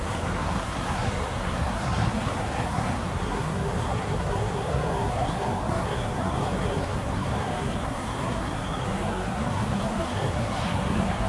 Bolton Hill, Baltimore, MD, USA - Park at night
Recorded using onboard zoom H4n microphones. Some crickets and traffic sounds.
23 October, 21:15